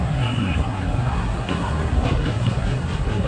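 Busy street ambience of traffic and crowd: a steady low rumble of vehicles with background voices, and a few brief high tones and short clicks mixed in.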